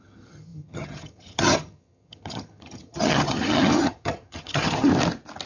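Cardboard shipping carton being pulled open by hand: tearing and scraping of the cardboard flaps in several noisy bursts, the longest in the second half.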